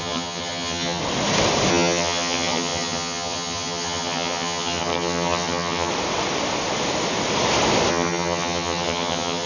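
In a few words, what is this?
ocean waves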